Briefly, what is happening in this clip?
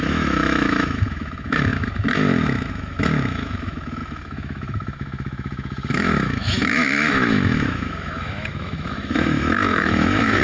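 Honda CRF450R dirt bike's single-cylinder four-stroke engine revving up and down over and over as it is ridden along a rough dirt trail.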